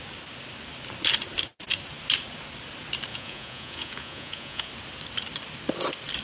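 Scattered light clicks and taps of a phone being handled close to its microphone, the two sharpest about a second and two seconds in.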